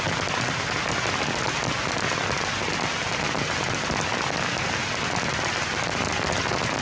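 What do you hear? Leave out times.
Steady heavy rain pouring onto forest leaves and branches, an even hiss of countless drops.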